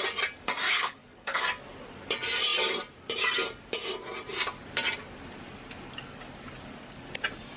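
Metal spoon stirring and scraping boiled beef pieces into thick masala in a metal pot, with clinks against the pot and a low sizzle. The stirring stops about five seconds in, leaving a quieter sizzle with an occasional clink.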